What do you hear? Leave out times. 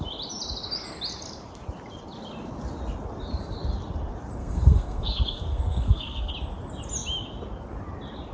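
Dawn chorus of small songbirds, with many overlapping high songs and calls throughout. A few low rumbles come at intervals.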